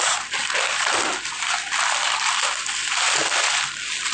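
Plastic courier bag and bubble wrap rustling and crinkling in irregular swells as a parcel is unwrapped by hand.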